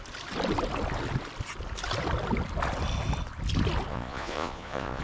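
A paddle splashing through lake water in repeated strokes beside a stand-up paddleboard, with wind buffeting the microphone in a low, uneven rumble.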